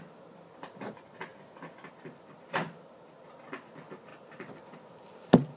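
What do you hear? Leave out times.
Pet rabbit gnawing with its teeth: an irregular run of sharp clicks and cracks, with a few louder snaps among the faint ones.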